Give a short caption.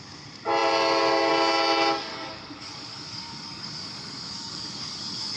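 CSX diesel freight locomotive's chime air horn sounding three blasts: long, short, long. After them the noise of the approaching train builds steadily.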